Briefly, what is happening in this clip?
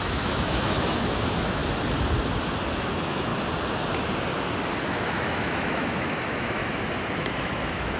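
Ocean surf: waves breaking and washing up the shore.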